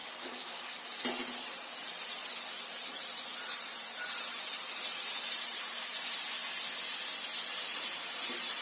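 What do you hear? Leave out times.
Hot oil sizzling as boiled bitter gourds fry in a steel pot.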